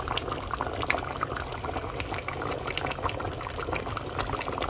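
Pot of chicken and bottle gourd curry simmering at a boil, bubbling steadily with many small pops.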